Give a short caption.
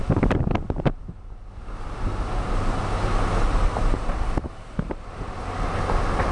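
Road noise from a moving car, heard from inside it, with wind buffeting the microphone.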